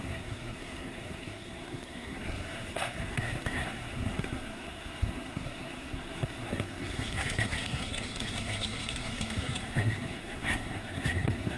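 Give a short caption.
Camera handling noise: irregular knocks, clicks and rubbing of hands gripping a cork fly-rod handle close to a GoPro housing, over a faint steady rush of river water.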